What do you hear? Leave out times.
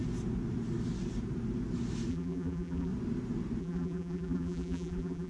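Propane burner under a cast iron wok running at full heat, a steady low rushing rumble.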